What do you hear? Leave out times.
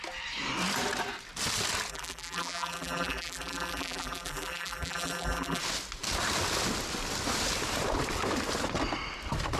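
Plastic rubbish bags and loose trash rustling and crackling as they are rummaged through by hand in a dumpster, with irregular clattering and occasional clinks.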